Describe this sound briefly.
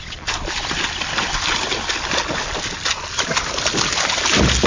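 Water splashing and trickling in a dense crackle of small splashes and drips.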